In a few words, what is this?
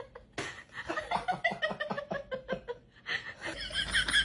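laughter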